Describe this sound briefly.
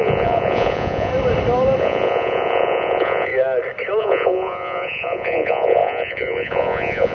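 Xiegu G90 HF transceiver's speaker putting out a weak, garbled single-sideband voice from a distant station on 40 meters, under a steady hiss of band noise.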